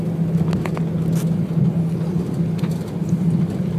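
Steady hum and rumble inside the cabin of an Airbus A340 taxiing on its engines at low thrust, with a few faint clicks about a second in.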